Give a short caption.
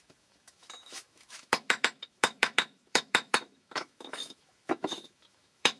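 Irregular sharp taps and clinks of a metal tool striking a stone brick, in uneven clusters.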